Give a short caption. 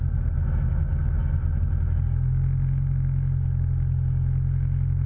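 Motor vehicle running with a steady low drone.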